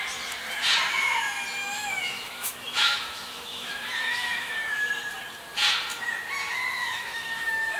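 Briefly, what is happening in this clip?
Roosters crowing in long, overlapping calls that slowly fall in pitch.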